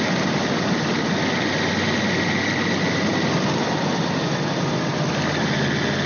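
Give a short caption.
Yamaha VMAX1200's V4 engine running steadily as the motorcycle is ridden, heard from a camera mounted on the bike, under a constant rush of wind and road noise. A thin high whine rides on top and shifts in pitch a few times.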